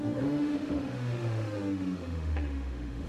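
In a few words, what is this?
car exhaust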